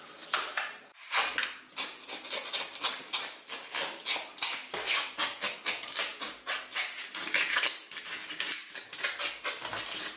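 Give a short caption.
Fish frying in hot oil in a kazan: the oil crackles and spits.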